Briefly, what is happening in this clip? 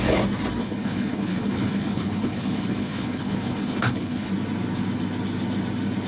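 A steel marking knife blade scoring wood along a steel ruler.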